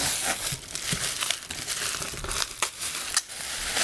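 Bubble wrap crinkling and crackling against cardboard as hands pull wrapped items out of a packed shipping box, with scattered small clicks and rustles.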